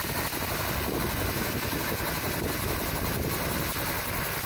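Small helicopter idling on the ground, its engine and rotor making a steady drone.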